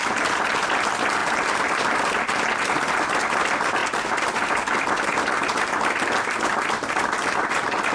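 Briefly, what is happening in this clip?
Audience applauding.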